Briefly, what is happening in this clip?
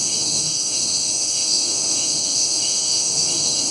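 Cicadas singing: a steady, high-pitched chorus throughout.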